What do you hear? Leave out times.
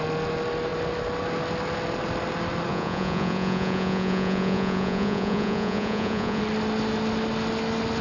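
Air-cooled Volkswagen flat-four engine of a 1969 Zink Formula Vee racing car at speed on track.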